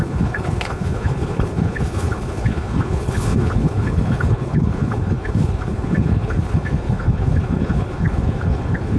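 In-cabin sound of a Hyundai Stargazer driving slowly: a steady low rumble from its 1.5-litre engine and tyres, with a turn-signal indicator ticking about three times a second as the car turns.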